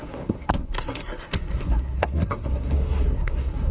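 Daihatsu Cuore's small three-cylinder engine starting with a sudden low rumble under a second in, then running steadily as the car pulls away, with several clicks and knocks over it.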